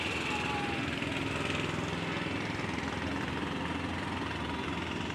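A small engine running steadily at idle, a continuous low drone.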